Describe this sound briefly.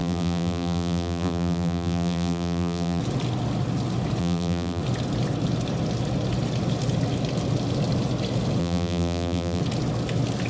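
Heavy rain falling steadily, a constant hiss of rain on the ground and on standing floodwater.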